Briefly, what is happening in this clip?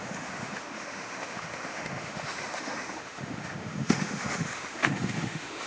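Fish splashing and churning the water surface as a school of jacks chases mullet: a steady hiss of disturbed water broken by many sharp splashes.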